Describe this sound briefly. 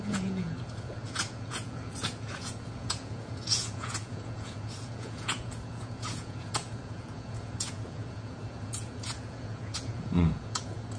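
Blue crab shell being picked apart by hand and eaten: an irregular run of sharp clicks and cracks of shell and mouth, over a steady low hum.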